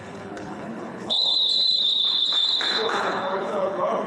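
A referee's whistle blown in one long steady blast of about two and a half seconds, starting a little over a second in.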